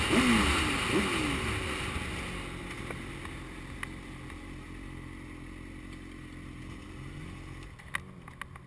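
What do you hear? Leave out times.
Wind rushing over the microphone with a Suzuki sport motorcycle's engine running at road speed.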